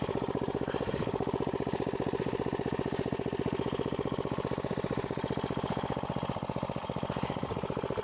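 The mini bike's 11 hp Tecumseh engine idling steadily, an even, rapid run of firing pulses.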